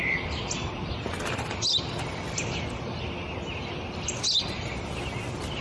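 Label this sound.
sparrow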